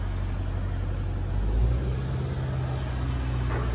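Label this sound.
engine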